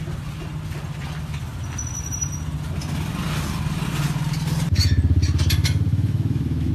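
A motorcycle engine running close by, slowly growing louder, with a lower and stronger note from about four and a half seconds in.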